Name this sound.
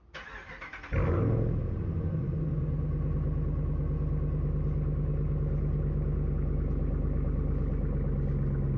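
truck engine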